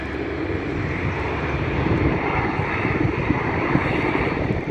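Twin-engine turboprop airliner landing on the runway: engine and propeller noise, growing louder over the first two seconds and then holding steady.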